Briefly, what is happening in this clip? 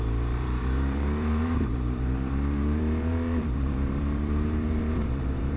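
BMW R1200GS Adventure's boxer twin engine pulling up through the gears.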